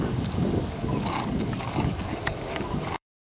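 Hoofbeats of a cantering horse on turf, over a heavy low rumble. The sound cuts off abruptly to dead silence a little past two and a half seconds in.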